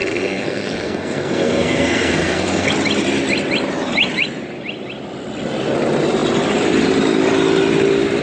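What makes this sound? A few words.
moped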